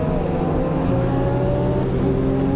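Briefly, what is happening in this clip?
Suzuki Hayabusa's inline-four engine running at road speed, its pitch rising and falling with the throttle, over steady wind rush on the microphone.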